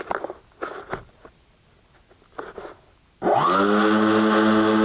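Twin electric motors and propellers of a scratch-built RC plane, heard from its onboard camera. They spin up sharply about three seconds in, run at a steady high whine for about two seconds, then cut off abruptly. Before that come a few brief knocks and rustles.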